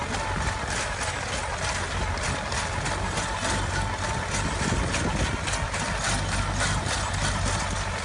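Tractor diesel engine running steadily, with a dense, irregular clicking over it.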